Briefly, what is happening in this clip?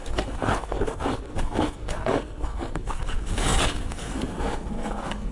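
Soft, snowy ice being bitten and chewed close to the microphone, a dense run of crunching.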